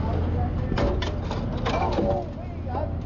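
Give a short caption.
Rollback tow truck's diesel engine idling steadily at the roadside.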